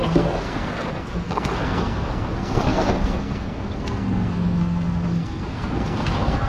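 Kayak paddle strokes splashing through choppy river water, about one stroke every second and a half, with gusty wind buffeting the microphone.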